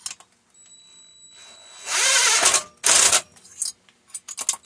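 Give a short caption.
A small handheld power tool motor running in bursts.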